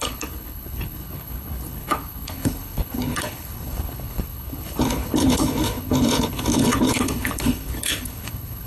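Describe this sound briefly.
A metal key and an Abloy DiskLock padlock clinking and clicking as they are handled.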